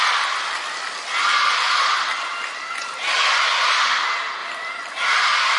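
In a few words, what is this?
crowd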